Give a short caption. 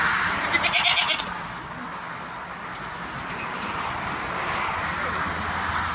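Goats bleating a few times in short high calls.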